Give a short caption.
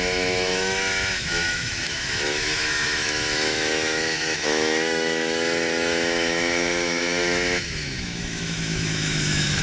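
Speedway bike's 500cc single-cylinder engine heard from a handlebar-mounted camera, revving hard on track, its pitch climbing and dropping back several times as the throttle is worked.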